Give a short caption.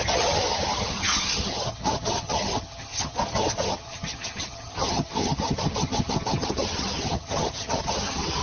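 Vacuum cleaner running, its crevice tool sucking dust out of an old vacuum's filter and bag compartment, with the nozzle rattling and scraping against the plastic and the filter pad. It is loudest.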